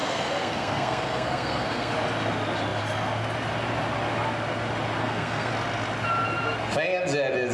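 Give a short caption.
Turbocharged diesel pickup truck engine running at full throttle while pulling a weighted sled, its steady pitched note carried under a turbo whistle.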